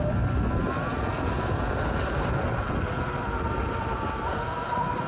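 Sur-Ron electric dirt bike riding off and gathering speed: steady wind and road rush on the handlebar microphone, with a faint high whine that rises slowly.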